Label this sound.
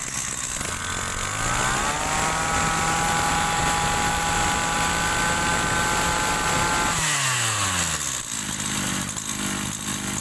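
brush cutter engine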